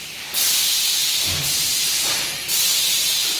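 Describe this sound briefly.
Pneumatic machine venting compressed air.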